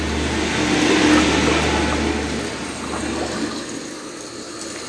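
Wildlife documentary soundtrack from a television speaker: a soft rushing noise like water at a riverbank, with a low hum in the first half, fading away over the last few seconds.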